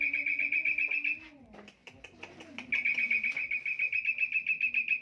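Tame Asian pied starling (jalak suren) calling in a rapid, even, high trill of about ten notes a second on one pitch. It comes in two bouts: a short one at the start and a longer one from about halfway.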